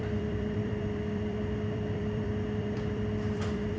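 Steady background hum and hiss, with two faint ticks about three seconds in.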